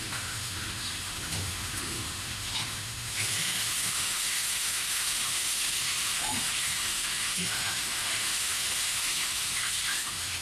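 Chicken pieces deep-frying in hot oil in a wok, a steady sizzle that comes in about three seconds in.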